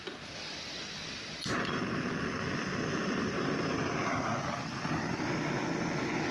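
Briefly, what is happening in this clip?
Scattered clicks and a brief rattle of small items being handled.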